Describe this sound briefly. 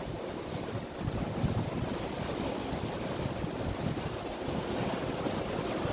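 Sea surf breaking and washing over shoreline rocks, a steady rush that swells and eases gently, with wind buffeting the microphone.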